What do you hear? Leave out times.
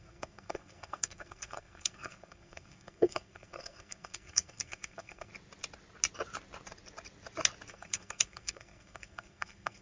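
Close-miked eating mouth sounds: scattered small wet clicks and smacks of chewing and swallowing.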